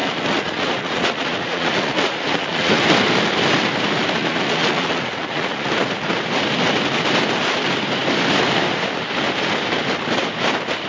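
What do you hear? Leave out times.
Case IH 500 Quadtrac tractor running under load as a steady rumble while it pulls an anhydrous ammonia applicator, mixed with wind buffeting the microphone.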